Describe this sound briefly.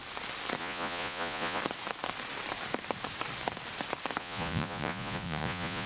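Steady rain falling.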